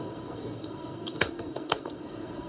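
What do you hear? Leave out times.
Steady hum of a ventilation fan, with a few light clicks over it.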